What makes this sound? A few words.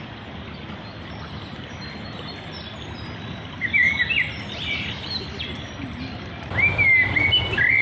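songbird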